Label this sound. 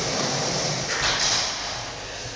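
skateboard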